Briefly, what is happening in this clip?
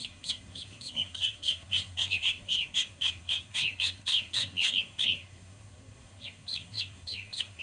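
Ducklings peeping.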